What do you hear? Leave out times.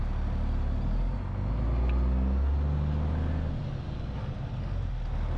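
Cummins ISM inline-six diesel of a 2000 Freightliner FLD 112 single-axle semi, heard from inside the cab as the truck drives off slowly.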